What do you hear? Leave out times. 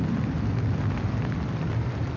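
Steady rain falling, with a low rumble underneath that swells and eases.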